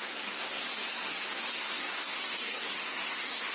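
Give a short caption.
Heavy hailstorm: hailstones pelting down onto the ground and foliage in a steady, dense rush.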